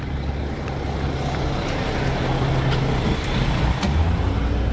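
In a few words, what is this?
truck engine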